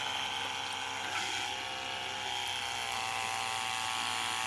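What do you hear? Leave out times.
Small 12 V diaphragm water pump running with a steady electric whine, water splashing from its outlet hose into a metal basin.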